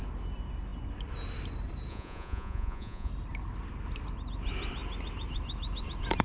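Small birds calling: thin high whistled notes, then a rapid run of about a dozen short high notes about four and a half seconds in and a short chirp near the end. Under it is a steady low rumble, with a single sharp knock just before the last chirp.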